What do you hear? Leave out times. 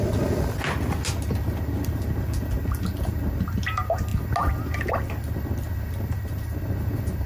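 Cooking oil glugging and dripping as it is poured from a plastic jug into a metal pot, with a few sharp knocks and clicks, over a steady low rumble.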